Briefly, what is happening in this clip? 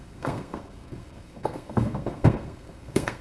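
Plastic SwingCase truck-bed toolbox being shut and swung into place: a string of separate knocks and clunks as the lid and latches close and the case bumps home.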